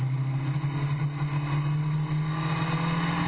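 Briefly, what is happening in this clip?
Engine of a Formula Basic single-seater race car heard from on board at racing speed.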